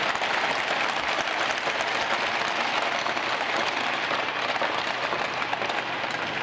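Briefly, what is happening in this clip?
Many hockey sticks tapping on the ice at once, a dense steady clatter of taps like applause: the hockey players' stick-tap salute.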